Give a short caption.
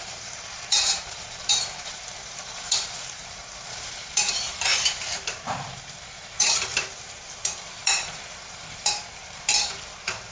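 Metal spatula and fork scraping and clinking against the side of a metal pressure-cooker pot as bottle gourd and peas are stirred. The strokes come at irregular intervals, over a steady faint sizzle from the frying vegetables.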